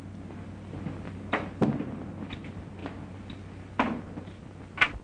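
Sharp knocks over the steady low hum and hiss of an old film soundtrack: two close together a little under one and a half seconds in, then one about three and a half seconds in and another a second later.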